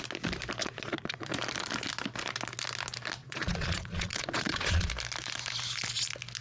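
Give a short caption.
Foil-lined plastic snack packets crinkling and rustling as they are handled in a cardboard box.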